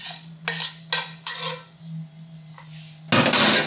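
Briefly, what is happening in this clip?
Spatula scraping and tapping against a stainless steel saucepan as sticky honey-and-sugar syrup is emptied into a glass mixing bowl, in a quick run of clicks and scrapes.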